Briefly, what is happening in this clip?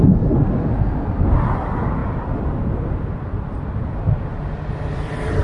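City street traffic with wind buffeting the microphone of an action camera on a moving bicycle.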